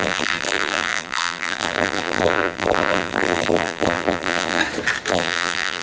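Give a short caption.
Irregular hard-plastic clicks and knocks as a folding quadcopter is handled, its arms and legs being swung out and clipped into place.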